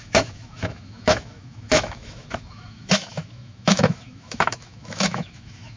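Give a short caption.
Machete chopping into a green bamboo pole resting on a wooden block.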